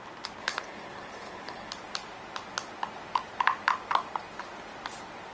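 A sleepy toddler chewing and smacking his lips: a run of small mouth clicks, thickest about three seconds in.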